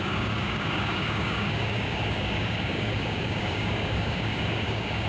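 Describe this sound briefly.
Steady, loud engine drone of a small sightseeing aircraft heard from inside the cabin in level flight, with a constant low hum under a broad rushing noise.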